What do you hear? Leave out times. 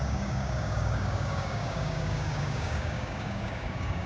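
Heavy diesel trucks driving past one after another, engines running under load with tyre and road noise.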